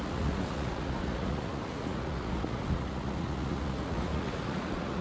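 Steady rush of water churning out at the base of a concrete dam.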